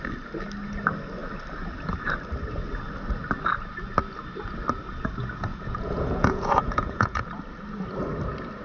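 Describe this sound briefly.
Underwater sound picked up by a dive camera.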